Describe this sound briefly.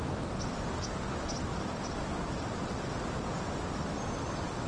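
Steady rushing of river water.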